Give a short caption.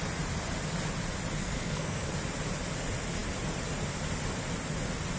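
Waterfall on a mountain stream, water pouring down a rock face into a pool: a steady, loud rush.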